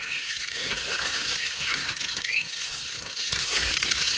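Crested porcupine rattling its raised quills: a fast, continuous dry rattle made by shaking the quills together, a defensive warning meant to scare off a threat.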